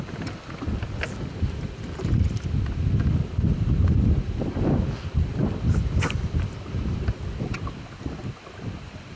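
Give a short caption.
Wind buffeting the microphone on a boat, with small waves lapping against the hull and scattered light clicks.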